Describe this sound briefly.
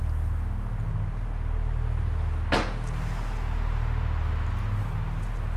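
A steady low rumbling drone that pulses slightly.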